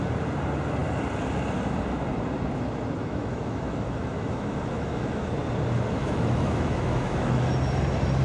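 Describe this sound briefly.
Busy road traffic, with buses, a lorry and cars running past.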